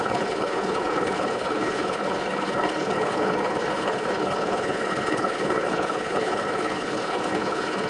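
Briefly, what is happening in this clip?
An 8mm film projector running, its motor and film mechanism making a steady mechanical whirr and hum.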